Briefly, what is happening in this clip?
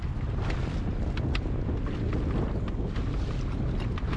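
Wind buffeting the microphone: a heavy, steady low rumble with scattered sharp ticks and crackles.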